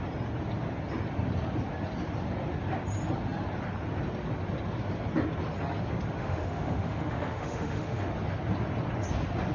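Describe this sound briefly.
Fujitec escalator running: a steady mechanical rumble from the moving steps and drive.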